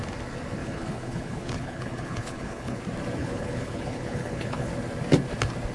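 Boat engine idling steadily, with one sharp knock about four and a half seconds in.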